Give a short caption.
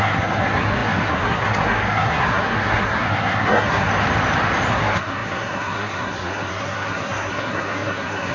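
Diesel locomotives idling, a steady low rumble with a hum.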